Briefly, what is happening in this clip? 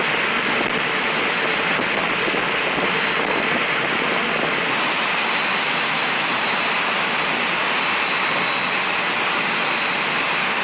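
A small boat running fast at sea: a steady rush of wind across the microphone mixed with water and engine noise.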